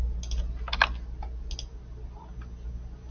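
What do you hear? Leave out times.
A handful of faint, short clicks from a computer mouse and keyboard being worked, some in quick pairs, over a low steady hum.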